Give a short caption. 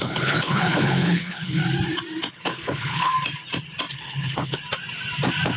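Meat cleavers chopping meat and bone on wooden chopping blocks: many sharp, irregular knocks.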